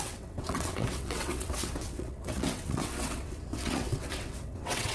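Cardboard box being handled and its flaps pulled open: irregular scrapes, taps and rustles of cardboard, over a steady low hum.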